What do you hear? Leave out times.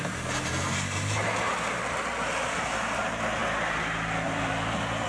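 An Acura coupe's engine running steadily.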